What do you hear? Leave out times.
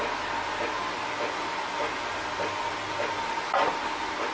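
Handling noise over a steady hiss with a faint whine.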